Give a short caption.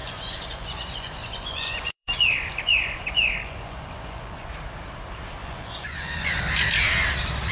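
Wild birds singing and calling.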